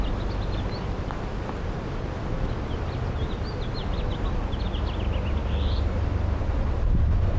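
Small birds chirping in quick runs of short, high, falling notes, with one brief buzzy note about six seconds in, over a steady low outdoor rumble that swells near the end.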